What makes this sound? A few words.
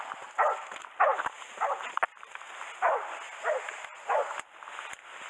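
dog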